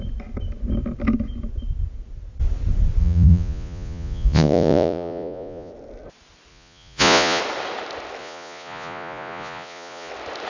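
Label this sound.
rifle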